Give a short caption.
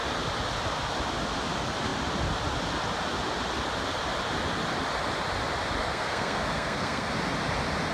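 Steady, unbroken rush of falling water from Gullfoss, a large two-tiered waterfall pouring into a rock canyon.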